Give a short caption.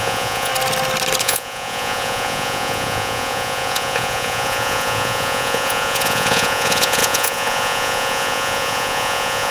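Fingers pressing and rolling small pieces of dough across a board to shape cavatelli, with soft scrapes and scattered taps, over a steady hum.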